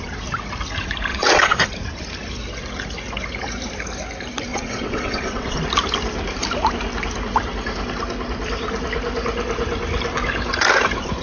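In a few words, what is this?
water splash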